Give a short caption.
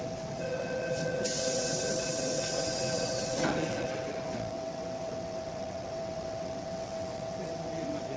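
MTR M-Train at a platform, over a steady hum from its onboard equipment.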